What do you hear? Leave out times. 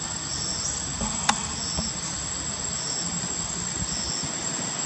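Insects droning steadily in the forest: a continuous high-pitched buzz.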